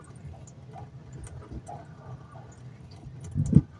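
Thin stream of water from the LifeStraw Family filter's red tap trickling faintly into a stainless steel sink, with small ticks, as the first water is flushed through and thrown away. A low thump sounds about three and a half seconds in.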